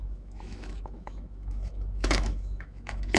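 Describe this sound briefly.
Kitchen knife cutting through the crisp, brittle skin of a whole roast suckling pig.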